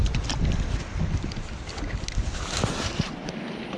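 Wind buffeting the microphone as a steady low rumble, with a few light clicks and taps from a spinning rod and reel being handled during a cast.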